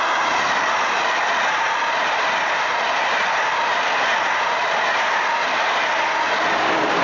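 Deutsche Bahn ICE 2 high-speed train passing close at speed, a steady loud rush of wheels and air.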